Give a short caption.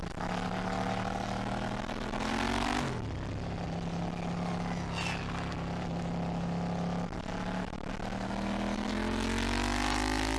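Motorcycle engine on the move, rising in pitch as it accelerates with a sudden drop at a gear change.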